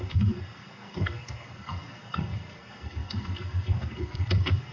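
Typing on a computer keyboard: irregular keystroke clicks and thumps, stopping shortly before the end.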